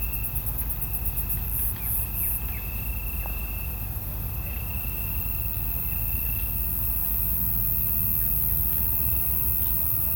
R. das Portas, Portugal - Insects at night
Braga, Portugal